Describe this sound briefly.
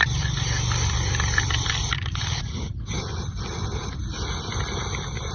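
Aerosol spray-paint can hissing as paint is sprayed in bursts, with many brief breaks between them.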